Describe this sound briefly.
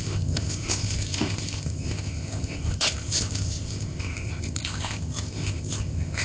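Fresh freezer frost being bitten and chewed, a continuous irregular crisp crunching with a few louder crunches.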